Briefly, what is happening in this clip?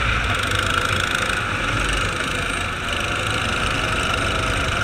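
Racing kart engine heard from a camera mounted on the kart, running hard at speed. Its pitch rises and falls repeatedly as the driver accelerates and lifts for corners, over a steady rushing noise.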